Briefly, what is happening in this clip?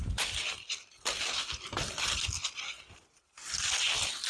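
Dry coconut palm fronds crackling and rustling in irregular bursts, with short pauses between, as they are handled and dragged.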